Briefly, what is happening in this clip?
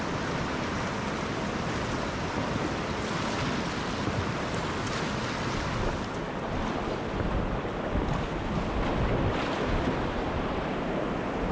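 Whitewater rapids rushing loudly around a kayak running the current.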